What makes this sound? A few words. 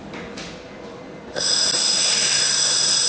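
laser welder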